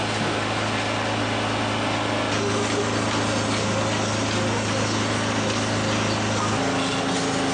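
Steady hum and hiss from a pressure canner heating on a gas burner, with faint light ticks; the hum's pitch shifts about seven seconds in.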